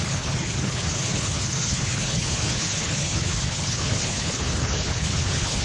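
Wind buffeting the microphone: a steady rushing hiss over a low, unevenly flickering rumble.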